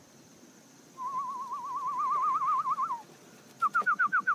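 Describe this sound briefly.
A person whistling a warbling trill, the sort used to call pigeons in.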